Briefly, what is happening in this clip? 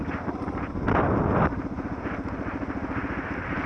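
Suzuki DR650's single-cylinder four-stroke engine running at a steady, moderate pace while the motorcycle rides a gravel road, with wind and road noise underneath.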